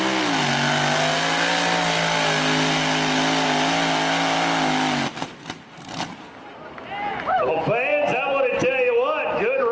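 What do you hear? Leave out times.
Supercharged engine of a two-wheel-drive pulling truck running at high revs under load as it drags the weight-transfer sled.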